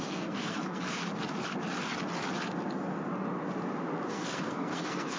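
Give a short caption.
Irregular crunching footsteps on gravel and patchy snow, over a steady background rush.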